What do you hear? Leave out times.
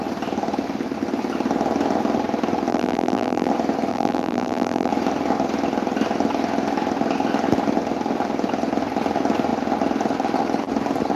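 Several small electric fans, desk fans and a box fan, running at once: a steady whir with a fine, fast rattle.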